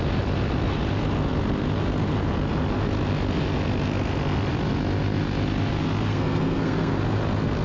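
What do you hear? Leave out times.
Onboard sound of a racing kart's flathead engine running hard under race conditions. Its pitch rises and falls a little with the throttle through the corners, over a steady rush of noise.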